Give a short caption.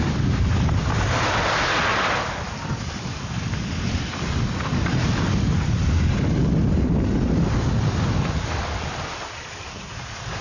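Wind buffeting the microphone of a moving skier.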